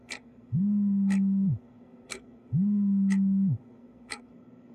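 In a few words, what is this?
clock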